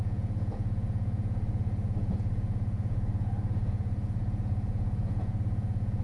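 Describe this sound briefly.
KiHa 48 500-series diesel railcar running, its diesel engine giving a steady low drone.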